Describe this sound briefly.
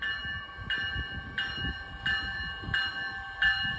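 Metra Electric bilevel electric commuter train pulling into a station.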